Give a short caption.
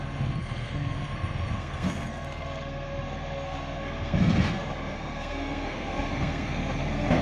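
Recycling truck's diesel engine idling, with several short sharp air-brake releases.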